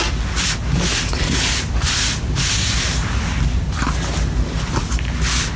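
Hands handling, turning over and smoothing a small quilted fabric piece on a cutting mat: soft, uneven rustling and rubbing of cotton and batting.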